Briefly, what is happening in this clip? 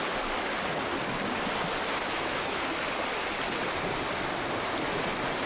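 Small sea waves breaking and washing up on a beach.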